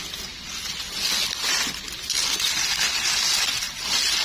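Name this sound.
leaf litter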